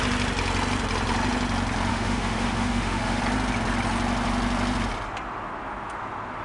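Kawasaki Zephyr 400's air-cooled inline-four, bored up to 470 cc with FCR carburettors and a Nassert R exhaust, idling steadily. About five seconds in it is switched off and the sound cuts out, leaving faint background with a few light ticks.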